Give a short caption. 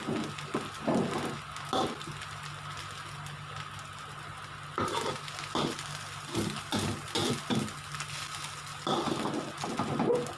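Metal spatula scraping and knocking against a steel wok as fried rice is turned and tossed, in irregular strokes. A steady light sizzle comes from the wok, whose burner has just been turned off.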